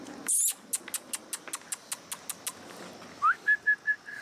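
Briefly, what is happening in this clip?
A person whistling and making quick runs of mouth clicks to call a puppy.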